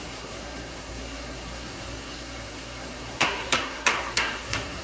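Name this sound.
dumbbell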